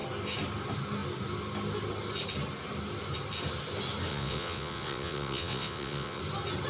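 DisneySea Electric Railway car running along its elevated track, heard from inside the car: a steady low rumble with a few clicks from the running gear.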